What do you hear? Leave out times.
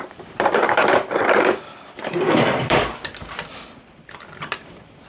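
Kitchenware being handled while freshly churned butter is separated from the buttermilk: a run of sharp knocks and clinks with a few longer scraping stretches, as a cup, bowl and utensil meet.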